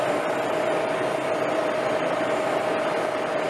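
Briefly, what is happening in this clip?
Axelson engine lathe running with a grinder motor mounted on its carriage, a steady machine noise with a constant whine, while the jaws of a 3-jaw chuck are ground.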